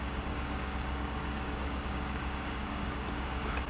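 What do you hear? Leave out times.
Truck engine idling with a steady, even hum.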